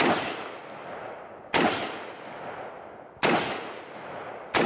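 AR-15 rifle in .223 firing four single semi-automatic shots, spaced about one and a half seconds apart, each sharp crack trailing off slowly.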